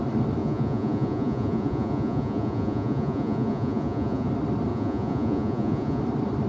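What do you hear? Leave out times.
Steady drone of a John Deere 9660 STS combine running while harvesting corn.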